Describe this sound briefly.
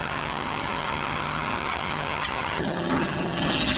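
Bench drill press running and drilling through the steel tang of an old machete, a steady motor and cutting noise with harsher spells as the bit bites.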